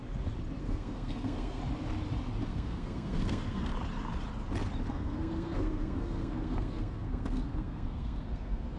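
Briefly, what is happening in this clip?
Street noise on an electric scooter ride through city traffic: a steady low rumble of road and wind on the handlebar-mounted camera.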